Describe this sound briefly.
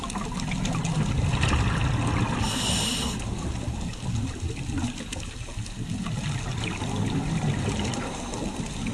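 Scuba breathing heard underwater through the camera.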